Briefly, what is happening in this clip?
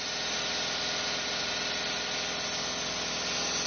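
CNC plasma cutter's arc hissing steadily as the torch cuts through a steel handsaw blade.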